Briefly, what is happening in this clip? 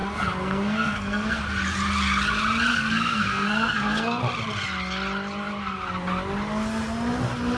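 A car drifting in circles.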